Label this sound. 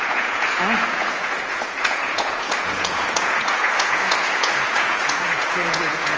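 applause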